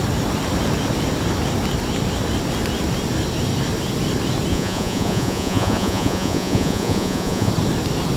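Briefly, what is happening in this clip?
Diesel-soaked cardboard burning in open flames with a steady low rushing noise, over a fast, even chirping in the background.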